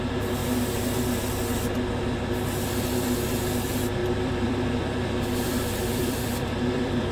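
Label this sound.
airbrush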